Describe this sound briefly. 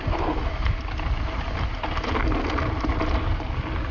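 Mountain bike riding down a rough, rocky trail: tyres rolling over stones and gravel, the bike rattling, and wind on the camera microphone.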